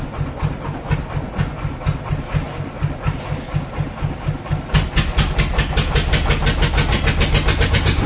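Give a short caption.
Sawmill's engine running with an even rhythmic beat.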